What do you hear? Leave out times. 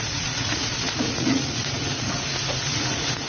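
Chopped onion, ginger and spring onion sizzling in hot oil in a nonstick frying pan, stirred with a plastic spatula that scrapes and taps the pan now and then.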